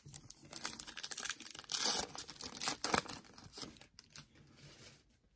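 A foil trading-card pack is torn open and its wrapper crinkles, loudest about halfway through. Near the end it quietens to the soft sound of the cards being handled.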